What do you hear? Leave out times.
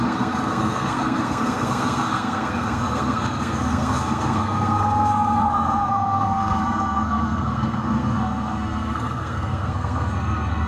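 HO scale model of a Canadian National coal train running past, a steady rumble and rattle of the train on the track.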